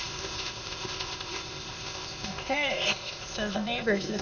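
Leeks, potatoes and cauliflower sizzling steadily in a pot on the stove, with a few words spoken over it in the second half.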